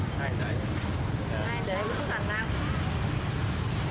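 Street noise: a steady low rumble, typical of passing traffic, with people talking in the background about two seconds in.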